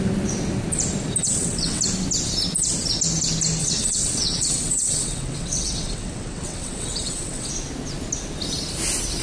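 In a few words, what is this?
bird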